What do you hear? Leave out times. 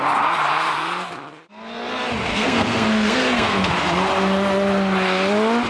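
Rally car engines revving hard, the pitch climbing and dropping again and again through gear changes, in four separate passes that each cut off abruptly.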